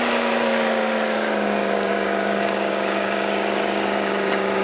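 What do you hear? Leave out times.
Land Rover Discovery's engine held at high revs under full load as it climbs a snowy slope.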